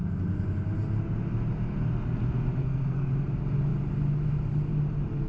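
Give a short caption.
Snowmobile engine running under way along a trail.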